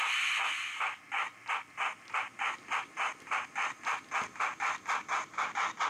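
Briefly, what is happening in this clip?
Steam-locomotive sound from a DCC sound decoder (Howes LSWR Adams O2 sound on a LokSound 5) played through the model's bass-enhanced speaker. A steady steam hiss is joined by a few slow chuffs that quicken.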